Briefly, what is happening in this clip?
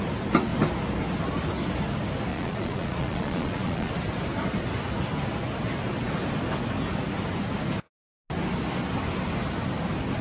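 Steady rain, an even hiss with a few faint clicks.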